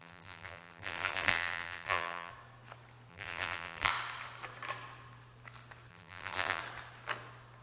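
A deck of tarot cards being shuffled by hand in three bursts of papery rustling, with a couple of sharp snaps among them.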